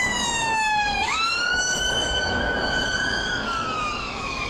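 Ambulance siren wailing in slow sweeps. The pitch falls, jumps back up about a second in, holds level, then starts falling again over the last second or so. Road noise lies underneath.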